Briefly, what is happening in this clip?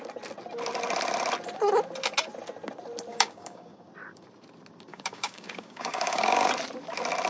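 Industrial twin-needle sewing machine stitching grosgrain binding onto a fabric seam. It runs in several bursts that stop and start as the fabric is guided.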